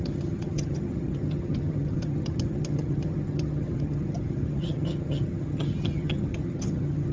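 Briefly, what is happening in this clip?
Domestic cat meowing.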